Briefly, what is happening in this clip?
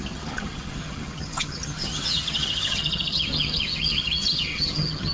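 A small bird singing.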